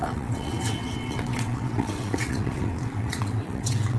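Close-up eating sounds: a person chewing with small wet mouth clicks and smacks, while rice and lentil dal are squished together by hand on a plate. A low steady hum runs underneath.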